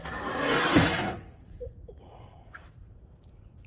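Handling noise: a rubbing scrape about a second and a half long, followed by a few faint clicks.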